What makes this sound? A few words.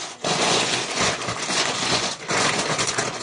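plastic bag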